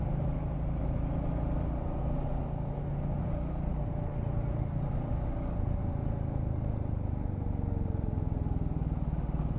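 Motorcycle engine running steadily at cruising speed, heard from the rider's seat along with road noise. A short hiss comes near the end, as a lorry is passed close alongside.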